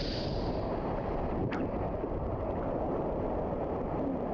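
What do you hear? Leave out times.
Waterfall pouring into a rocky plunge pool close by: a loud, steady rush of falling water.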